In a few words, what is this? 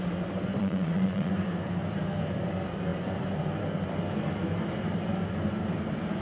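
outboard motor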